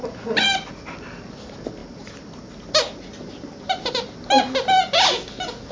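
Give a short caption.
Entlebucher Mountain Dog puppy squealing and yelping in play with an older dog.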